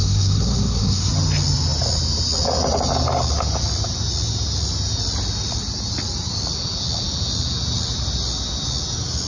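A steady, high-pitched buzzing chorus of cicadas, gently pulsing, with a low hum underneath that fades out about four seconds in.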